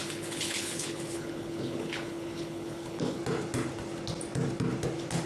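Hands working soft yeast dough: quiet handling at first, then a few light taps and pats from about halfway in as a dough ball is pressed flat on a silicone pastry mat. A faint steady hum runs underneath.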